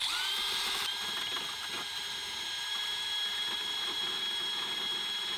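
Milwaukee cordless rotary tool with a cut-off wheel spinning up and running with a steady high-pitched whine as it cuts into the truck's plastic sub-dash.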